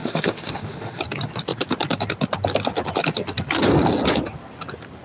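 Handling noise on a phone's microphone: a fast run of clicks and taps, then a louder rustle about three and a half seconds in as the phone is swung about.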